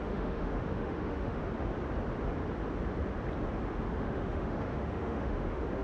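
Steady rushing noise of wind buffeting the microphone together with choppy river water moving around a kayak, even throughout with no distinct splashes or knocks.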